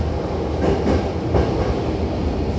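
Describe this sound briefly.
Hankyu commuter train running, heard from inside the car.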